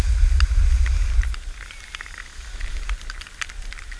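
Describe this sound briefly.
Skis scraping and hissing over snow on a downhill run, with wind buffeting a GoPro's microphone as a heavy rumble.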